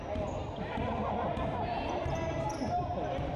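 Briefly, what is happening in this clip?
Basketball game in a large gym: a basketball being dribbled and bouncing on the hardwood court, sneakers squeaking in many short chirps, and spectators and players calling out, all echoing in the hall.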